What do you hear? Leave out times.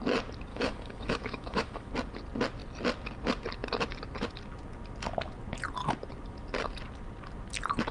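A person chewing crunchy food close to the microphone.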